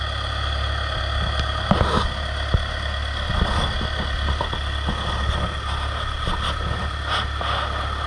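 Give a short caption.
Construction equipment engine running steadily.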